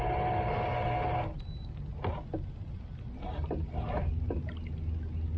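Electric trolling motor running with a steady whine for about a second and a half, which cuts off, followed by a lower hum as the boat is held in position; a few light clicks in between.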